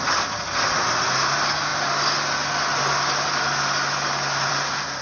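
Belarus tractor's diesel engine running hard under load, its pitch held steady, as the rear wheels churn in loose sand while it works a brick-loaded trolley.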